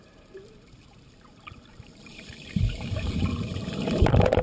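Water heard underwater: quiet at first with a couple of faint short squeaks, then a low rushing swell from about halfway, and dense crackling and popping of bubbles and churned water near the end.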